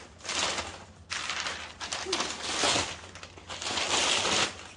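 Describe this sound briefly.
Paper packing wrap being torn and pulled off a new wing foil board, in irregular crinkling, ripping rustles.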